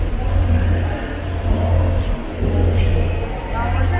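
Steady low rumble, with faint chatter of a crowd of visitors over it.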